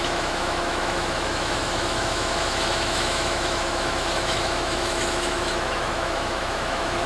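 Heavy diesel machinery running steadily: a constant engine hum with a steady whine held on two pitches, and a few faint ticks near the start.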